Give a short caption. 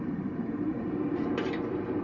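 Gas burner of a small crucible furnace running steadily, heating scrap brass to melting, with a few sharp clicks.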